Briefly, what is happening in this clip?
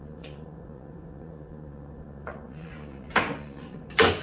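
A few scattered kitchen knocks and clunks.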